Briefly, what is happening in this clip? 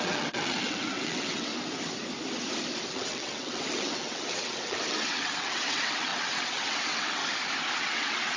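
Electric freight train with an E.474 locomotive hauling container wagons passes through the station.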